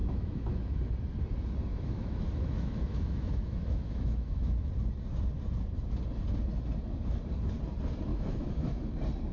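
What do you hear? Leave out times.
Freight train boxcars and tank cars rolling past close by: a loud, steady rumble with wheels clattering over rail joints.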